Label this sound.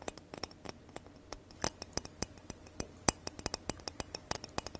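fingernail tapping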